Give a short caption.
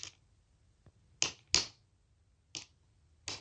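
A caged bird's beak pecking at and cracking an almond shell.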